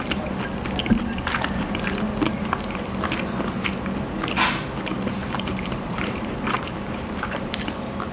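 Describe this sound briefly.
Close-up eating sounds of stir-fried instant noodles: wet chewing and lip smacking with many small clicks, and a few short slurps as strands of noodles are drawn into the mouth.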